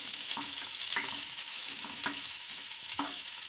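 Sliced onions, garlic, ginger and green chillies sizzling in mustard oil in a kadhai on medium flame, with a steel spoon scraping and knocking against the pan as they are stirred, several times.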